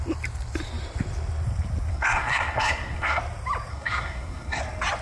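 Cattle dog yipping and barking in excited spurts. A quick run of short, high yips starts about two seconds in, a few each second.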